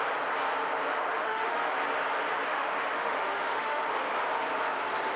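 Pack of dirt-track race cars running at speed around the oval, several engines at once in a steady, loud drone.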